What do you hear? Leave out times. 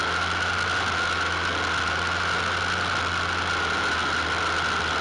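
Gas string trimmer (weed eater) engine running steadily and very loud, heard from right on the trimmer's shaft.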